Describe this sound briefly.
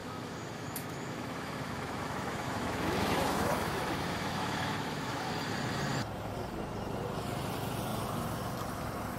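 Outdoor road noise.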